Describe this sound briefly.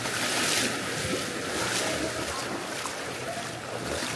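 Small waves washing onto a sandy beach, with wind buffeting the microphone.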